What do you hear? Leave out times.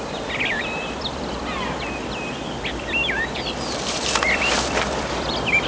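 Woodland ambience: scattered small bird chirps and calls over a faint steady hiss, with a few brief clicks and a short rustle.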